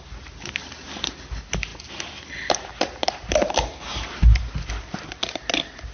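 A dog mouthing and chewing a hollow plastic Easter egg: irregular clicks and crunches of teeth on plastic, with one dull thump about four seconds in.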